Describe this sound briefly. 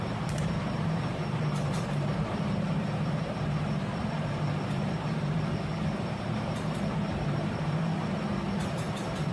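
A steady low mechanical hum over a constant background noise, with a few faint short clicks.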